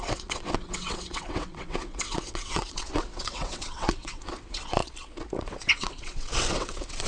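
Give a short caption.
Packed shaved ice crunching as it is bitten and chewed, a rapid run of crackly crunches.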